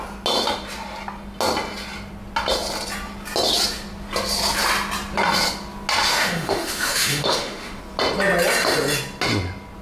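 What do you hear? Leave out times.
A metal spoon clinks and scrapes against a steel bowl and plates as rice is scooped and served.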